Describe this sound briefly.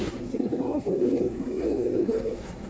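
Domestic pigeons cooing, several calls overlapping without a break.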